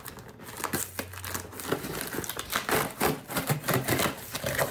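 Cardboard toy box and its packaging being opened by hand: an irregular run of crackles, clicks and rustles, busier in the second half.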